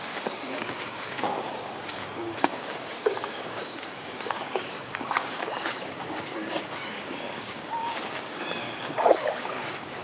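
Outdoor forest ambience: a high chirp rising in pitch, repeated steadily about twice a second, over rustling and a few sharp clicks from macaques moving on dry leaves and plastic sheeting.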